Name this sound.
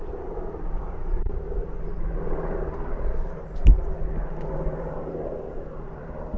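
vehicle engine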